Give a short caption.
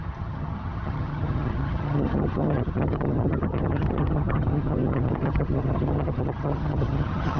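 Wind buffeting the microphone of a camera on a moving car, over a steady low rumble of the car driving on the road.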